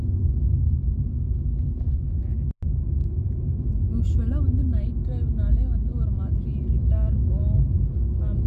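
Steady low rumble of engine and road noise inside the cabin of a Maruti Suzuki Ciaz being driven, broken by a momentary dropout about two and a half seconds in. A person's voice is heard over the rumble from about three and a half seconds in.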